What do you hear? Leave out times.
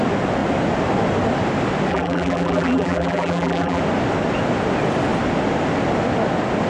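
Steady rushing noise of Victoria Falls, the Zambezi pouring into its gorge: an even wash of water sound that holds the same level throughout.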